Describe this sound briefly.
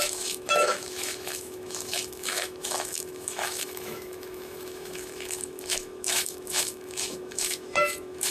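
A wooden rice paddle stirring and scooping cooked rice and gondre greens in a black pot, making a run of soft scrapes and knocks against the pot.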